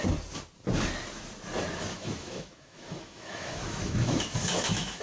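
Soft thumps, knocks and rustling of someone clambering over furniture, mixed with handling noise from a phone that is being jostled.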